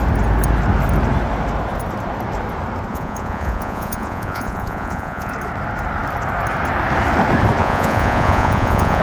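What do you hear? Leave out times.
Road traffic at a signalized intersection with wind rumbling on the microphone.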